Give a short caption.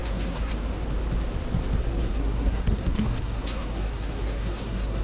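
Fingertips gently pressing and rubbing a soft, flour-dusted manju dough piece on a baking tray to round it off: faint, scattered soft rubbing and brushing sounds with a few light taps, over a steady low hum.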